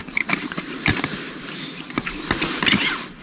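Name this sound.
footsteps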